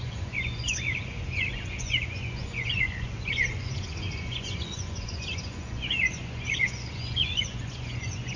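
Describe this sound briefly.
Many small songbirds chirping and twittering continuously in a dense chorus, over a steady low hum.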